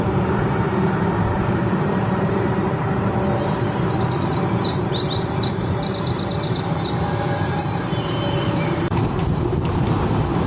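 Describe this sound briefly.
Passenger trains moving slowly through a rail yard: a steady rumble with a low, even hum.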